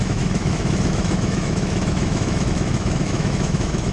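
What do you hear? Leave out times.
Briggs & Stratton LO206 four-stroke kart engines idling steadily, with no revving.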